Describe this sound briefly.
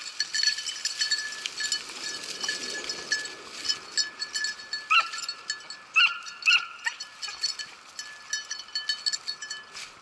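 A pack of beagles baying as they trail a rabbit.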